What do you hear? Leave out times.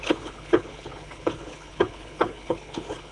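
Wooden spoon stirring beef masala with its cooking liquid in a large aluminium pot.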